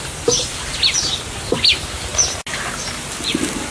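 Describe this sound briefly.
Farmyard chickens clucking in short calls, with small birds chirping high and thin.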